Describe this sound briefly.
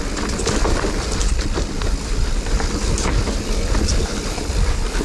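Mountain bike ridden fast down a dirt woodland trail: steady tyre and wind noise on the bike-mounted camera's microphone, with the bike rattling and knocking over bumps.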